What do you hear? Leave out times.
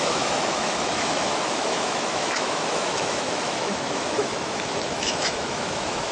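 Ocean surf breaking over rocks: a steady rush of waves.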